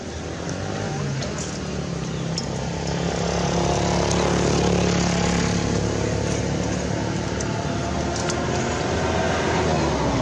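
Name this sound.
vehicle engine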